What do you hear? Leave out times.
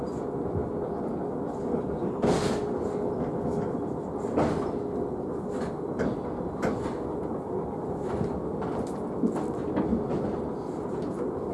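Sakamoto Cable car running downhill on its rails: a steady rumble of the wheels and running gear with a low held hum. Sharp knocks and clacks come now and then.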